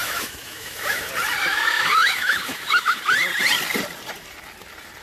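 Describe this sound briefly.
Radio-controlled trail truck's electric motor and gears whining and rasping in quick throttle bursts.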